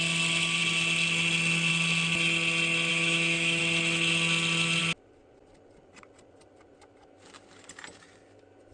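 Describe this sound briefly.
Carvera desktop CNC mill's belt-driven brushless spindle running steadily as a single-flute spiral bit cuts through an acrylic sheet: a constant whine with a higher hiss.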